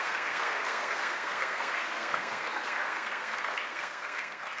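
Audience applauding, steady clapping that eases off slightly near the end.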